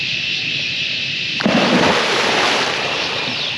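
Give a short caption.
Cicadas shrilling in a loud, continuous chorus.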